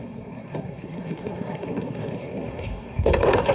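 Tomica die-cast toy cement mixer truck rolling down a wooden board, a low steady rumble with a few small clicks. About three seconds in it ends in a short, loud rush of noise as the truck tumbles into a tub of wet soap foam.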